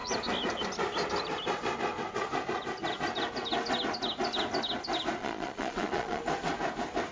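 Full-size steam locomotive dressed as Thomas the Tank Engine, working as it pulls passenger coaches, with a quick, even pulsing rhythm.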